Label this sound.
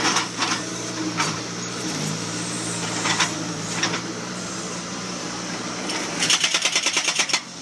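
hydraulic breaker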